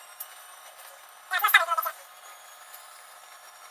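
Mostly very quiet room, broken about one and a half seconds in by a single short, high-pitched vocal sound from a man, like a brief laugh, lasting about half a second.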